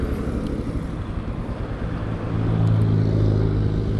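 Royal Enfield Himalayan single-cylinder engine running at low revs as the motorcycle slows and rolls to a stop, its steady low hum growing louder in the second half.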